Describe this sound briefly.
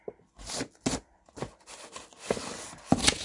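Graphite pencil scratching on paper in short, irregular sketching strokes, with paper rubbing and a couple of brief pauses.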